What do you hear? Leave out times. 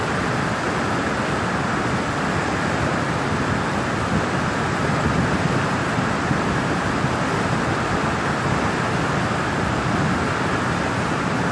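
Floodwater rushing through the open sluice gates of a dam and churning in the river below: a loud, steady rush of white water.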